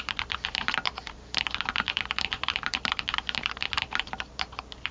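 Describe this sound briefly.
Continuous typing on a Monstargear Sangeo60 custom 60% mechanical keyboard with an aluminium plate, lubed 55 g Durock POM linear switches and ENJOYPBT 9009 PBT keycaps: a rapid stream of key clacks with a few brief pauses.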